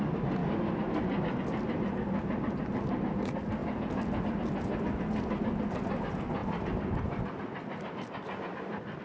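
A train running on the line, its wheels clicking over the rail joints in a steady rhythm; the deep rumble drops away about seven and a half seconds in.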